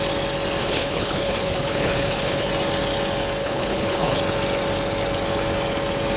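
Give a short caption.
2B mortar spraying machine running steadily, an even motor hum with a hiss, as wet mortar is sprayed from a hose-fed gun onto a brick wall.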